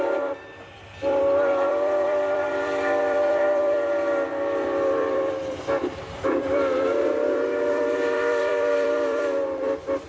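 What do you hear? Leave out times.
Steam locomotive whistle on an approaching double-headed steam train.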